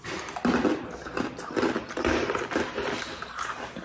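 Freeze-dried Airhead Bites candy being bitten and chewed: an irregular run of crisp crunches, with a sharp crack about half a second in and another a little after two seconds.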